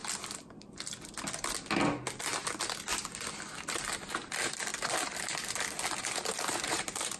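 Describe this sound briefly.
Cookie-box packaging being cut with scissors and pulled open by hand.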